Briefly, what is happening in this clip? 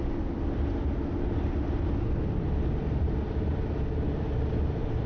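Steady road noise inside a van moving at highway speed: low tyre and engine rumble.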